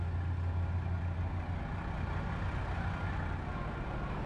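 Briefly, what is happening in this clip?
Old Mercedes-Benz 322 truck's diesel engine idling with a steady low hum.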